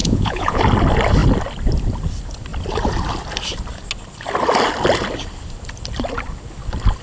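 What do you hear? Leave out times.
Kayak paddles dipping and pulling through the water, with several swishing paddle strokes and a few small knocks, over a low wind rumble on the microphone.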